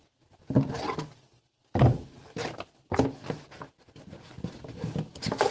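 Glossy paper catalogs and leaflets being shuffled and lifted in a cardboard box: a series of short rustles and soft knocks with brief pauses between them.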